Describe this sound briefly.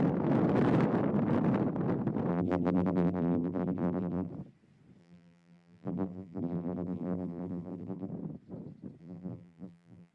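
Wind buffeting the microphone in gusts: a few short surges.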